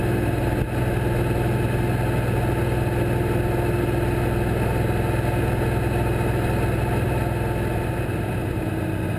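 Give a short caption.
Suzuki Boulevard C90T's V-twin engine running steadily at highway cruising speed, with a constant rush of wind noise.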